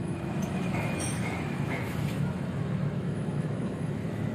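Steady low rumble of motor vehicle traffic, with a few faint clicks.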